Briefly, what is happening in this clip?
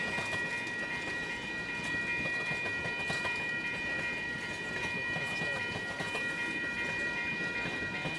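Freight cars rolling steadily past a grade crossing, their wheels clacking over the rail joints, while the crossing's warning bell rings on as a steady high ringing over the rumble.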